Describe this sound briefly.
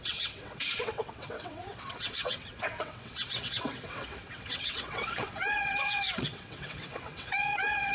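Animal calls.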